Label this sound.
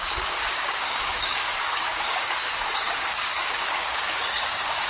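stream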